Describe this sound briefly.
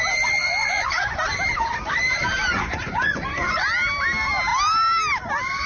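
A group of riders on a swinging Viking ship ride screaming together, many overlapping high-pitched screams that rise and fall in pitch.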